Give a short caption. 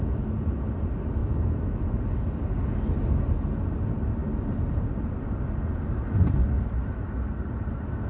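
Steady low rumble of a car driving on a city street, heard from inside the cabin: engine and tyre noise at an even level.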